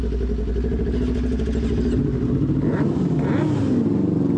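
Sport motorcycle engine running close by, idling steadily, then revving up and down from about two seconds in as the bike pulls away.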